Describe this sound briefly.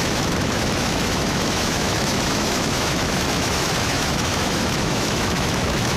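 Zlin Savage ultralight's engine and propeller running steadily at takeoff power through the ground roll, lift-off and climb, buried in heavy wind rush on the microphone.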